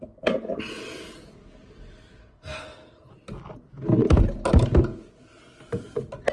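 Water pump pliers and grips clinking, knocking and scraping against a ceramic pedestal basin as the plastic back-nut of a basin waste is wrenched tight. The loudest part is a cluster of clunks about halfway through, with hard breathing between the knocks.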